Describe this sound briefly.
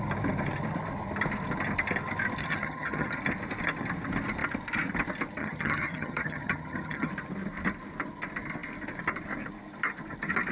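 Underwater sound inside a submerged crab pot.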